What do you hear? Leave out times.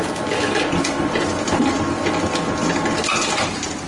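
Ultra tabletop wet grinder running, its steel drum turning the stone rollers through idli batter with a steady motor hum and light scraping.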